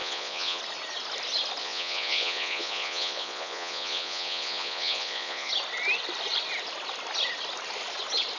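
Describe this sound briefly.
Many short bird chirps and calls over a steady rush of running water, an outdoor nature ambience.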